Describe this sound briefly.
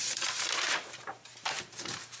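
Paper pages of a large picture book being turned and smoothed flat by hand, several rustles and slides of the paper.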